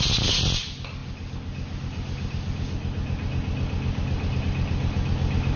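Compressed air hissing loudly from the air hose at the truck inner tube's valve, cutting off suddenly about a second in. After that, a steady low machine hum.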